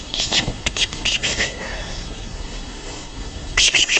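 A person whispering softly close to the microphone: a few short, hissy sounds in the first second and a half, then faint room tone, with more near the end.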